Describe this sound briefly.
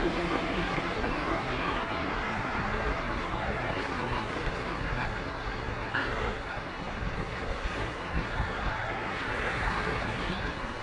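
Steady road noise from riding a motorbike through city traffic: engine and wind rush with passing vehicles.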